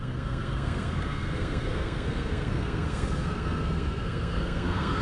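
Honda CBR900RR Fireblade's inline-four engine pulling under load as the bike accelerates, its pitch climbing slowly and steadily, over a loud rush of wind.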